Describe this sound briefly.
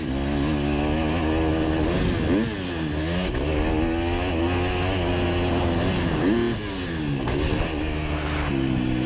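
Dirt bike engine heard close up while it is ridden hard around a motocross track.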